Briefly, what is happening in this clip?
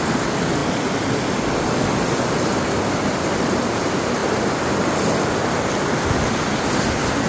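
Steady rushing of a fast river running through a riffle, an even wash of water noise.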